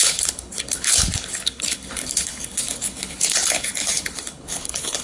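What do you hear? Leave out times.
Foil booster-pack wrapper crinkling and being torn open by hand: a run of sharp crackles.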